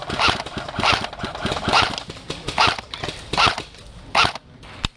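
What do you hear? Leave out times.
Airsoft guns firing single shots in quick succession, often in pairs, at an uneven pace.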